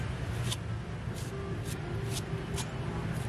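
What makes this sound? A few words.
cleaver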